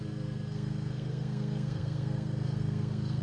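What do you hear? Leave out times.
A motor's steady low hum, holding several tones together, with faint short chirps now and then higher up.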